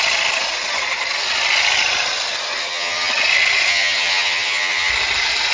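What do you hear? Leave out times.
GeoTech Olive Picker 400 EVO battery-powered olive harvester running, its oscillating combs shaking and clattering through olive branches in a steady, continuous rattle.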